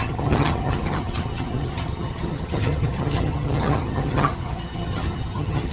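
Hiroden Green Mover LEX low-floor tram rolling slowly past close by: a low rumble with its wheels clacking over the rail joints and pointwork several times.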